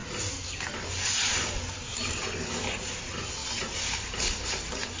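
Metal spatula stirring and scraping semolina in hot water in an aluminium kadai, with light clinks against the pan, as the semolina cooks into a thick dough. One louder swish comes about a second in.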